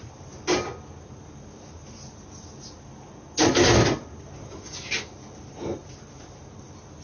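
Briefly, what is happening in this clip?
A few scattered light knocks and clatters.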